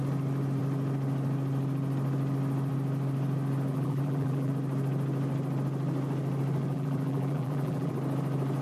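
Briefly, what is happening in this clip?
Robinson R44 Clipper II helicopter heard from inside its cabin during a landing approach. The main rotor and six-cylinder Lycoming piston engine make a loud, steady drone with a strong low hum.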